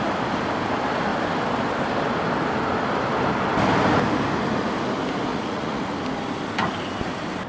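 Street ambience of steady road-traffic noise, swelling briefly about four seconds in, with a small click near the end.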